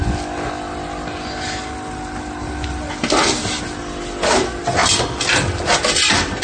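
Small electric air pump motor for a fish tub humming steadily. Irregular clicks and knocks join it from about three seconds in.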